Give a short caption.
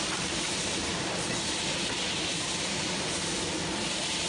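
Shrink-wrap packaging machine running.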